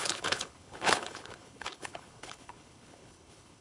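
Rustling handling noise as quilt blocks and fabric pieces are taken out and sorted by hand: a few short rustles in the first second or so, then a few faint ticks, settling to room tone.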